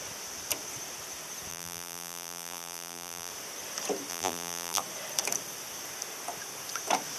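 Water lapping and sloshing against the hull of a small paddled boat, a few soft splashes mostly in the second half, over a faint steady high-pitched hum.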